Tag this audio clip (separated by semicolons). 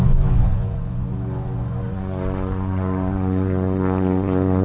airplanes; car; pick-up; planes; traffic